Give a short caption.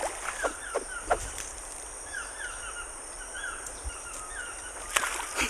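Wild birds chirping over and over in short downward-sliding notes, against a steady high-pitched whine. A few soft knocks and rustles break in now and then.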